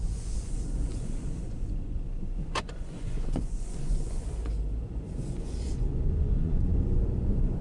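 Steady low rumble inside a Dodge's cabin with the engine running. Over it are rustling and two sharp clicks, a little under a second apart, as the camera is handled and a sleeve brushes past the microphone.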